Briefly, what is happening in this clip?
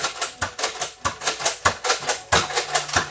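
Nerf blasters in a shootout.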